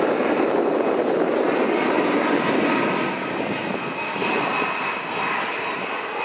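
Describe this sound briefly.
Boeing 767-300ER jet airliner on landing approach.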